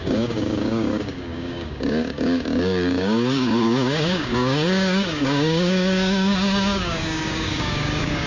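2021 Husqvarna TC 85 85cc two-stroke single-cylinder engine, ridden hard, revving up and down in pitch again and again. It holds a steady high note for a moment near the end, then drops off. The reed cage has cracked reed petals, a fault that makes this bike run rough and start hard.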